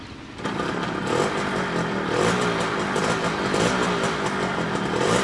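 Small single-cylinder two-stroke motorcycle engine of a 1974 Yamaha L2G (97 cc) running. It comes in suddenly about half a second in and holds a steady note with small rises and falls in speed.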